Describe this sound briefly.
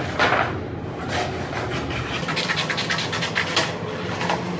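A large sheet of drawing paper rustling and crackling as it is lifted and turned.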